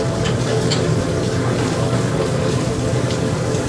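Food sizzling and spitting in pans over lit gas burners: a steady hiss with a few sharp pops in the first second.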